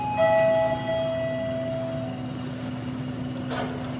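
Toshiba lift's two-note chime: a high note, then a lower note about half a second later, ringing out and fading over about two seconds. A steady low hum runs under it, and there is a short clatter near the end.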